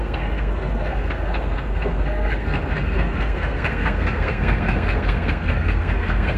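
WDM3A diesel locomotive's ALCO engine chugging under load, with the wheels of an ICF coach running over the rails. A quick rhythmic clatter grows stronger from about two and a half seconds in.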